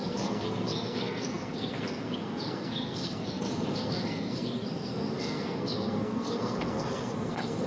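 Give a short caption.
Outdoor ambience: birds chirping over a steady bed of background noise.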